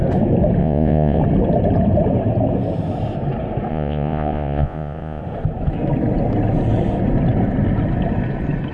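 Muffled underwater churning and bubbling from a scuba diver in the pool water, picked up by an underwater camera. Two brief hisses come about four seconds apart, and there is a single sharp knock around the middle.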